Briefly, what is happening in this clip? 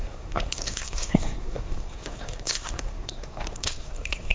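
A person biting and chewing a crusty bread roll: irregular crisp crunches and crackles of the crust between her teeth.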